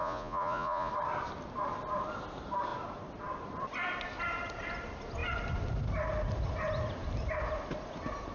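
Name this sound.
dog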